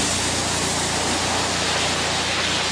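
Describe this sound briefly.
High-pressure water jet from a pressure-washer wand spraying onto solar panel glass.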